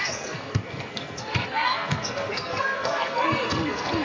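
Basketball bouncing on a hardwood court, a few thumps a second or so apart, with sneakers squeaking in short chirps and arena crowd noise that dies down just after the start.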